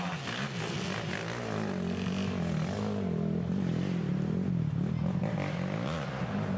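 Race ATV engines revving hard, the pitch rising and falling over and over as the quads churn through a mud hole.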